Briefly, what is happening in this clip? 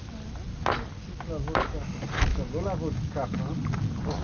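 Hard hammerstone striking a large flint nodule, knocking off large flakes.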